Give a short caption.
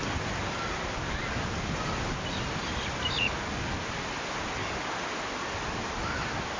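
Mediterranean surf breaking and washing up a sandy beach in a steady roar of waves, with wind buffeting the microphone.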